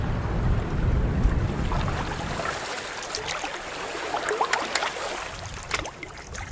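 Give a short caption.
Wind rumbling on the microphone, with water splashing and lapping against a canoe hull as it is paddled through choppy water.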